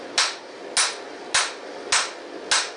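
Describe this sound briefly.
Hand hammer striking a steel starting drift driven into the punched eye of a hot steel axe billet on a swage block, opening up the eye.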